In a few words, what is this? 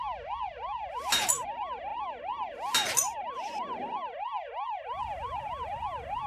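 siren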